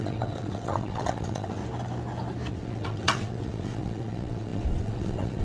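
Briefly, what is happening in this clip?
A small dog (a Pomchi) gnawing on a rubber chew toy: faint, scattered chewing clicks, with one sharper click late on, over a steady low hum.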